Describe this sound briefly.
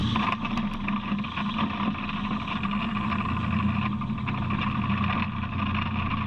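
Rans S7 light aircraft's engine and propeller running steadily with wind rushing past, throttled back for landing.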